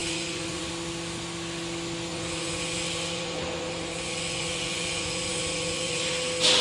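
Hydraulic scrap-metal baler's power pack running with a steady hum and whine. About six seconds in, a louder rush of noise sets in as the press works.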